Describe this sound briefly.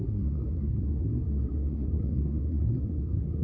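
Jet airliner engines and rushing air, a loud steady low rumble inside the cabin during the climb after takeoff, with a faint steady whine above it.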